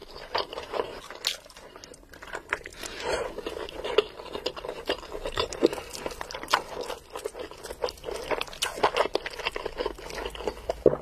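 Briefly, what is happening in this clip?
Close-miked mouth sounds of eating by hand: wet chewing and smacking of mouthfuls of biryani rice and curried meat, with frequent sharp clicks and crunches at an irregular pace.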